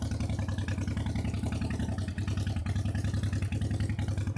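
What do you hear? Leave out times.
Honda VT1100's V-twin engine idling through its exhaust, a steady loud pulse.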